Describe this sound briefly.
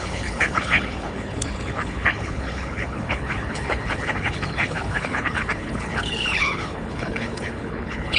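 Ducks quacking in short bouts, half a dozen times, over a steady low background noise.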